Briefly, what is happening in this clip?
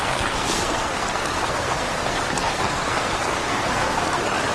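Shallow, partly frozen creek running over rocks and ice: a steady, even rush of water, recorded close with a shotgun microphone.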